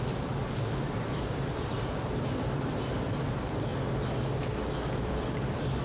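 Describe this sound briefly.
Steady low outdoor background hum, with a few faint clicks late on from handling the webbing and its metal clip on the chair frame.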